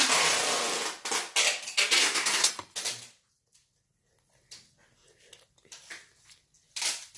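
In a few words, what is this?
noodle slurping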